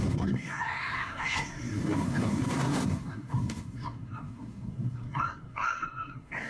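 A water splash as someone drops off a boat slide into a lake, cut off suddenly about half a second in. Near the end comes a run of short, high-pitched yelps, each rising and falling.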